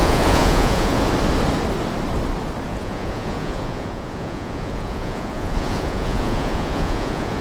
Monteverde, Costa Rica - Wind at Mirador La Ventana, Monteverde cloud forest
Mirador La Ventana is situated on the continental divide, in the Monteverde Cloud Forest Reserve. Wonderfully windy.
24 December 2008